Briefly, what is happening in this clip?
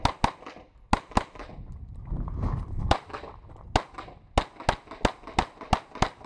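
Semi-automatic pistol fired in rapid pairs, about thirty sharp shots with brief pauses between strings: a USPSA stage being shot against the timer.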